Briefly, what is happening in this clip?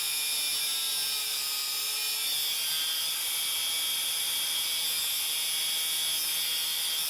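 Corded angle grinder cutting through a car's gear shift lever.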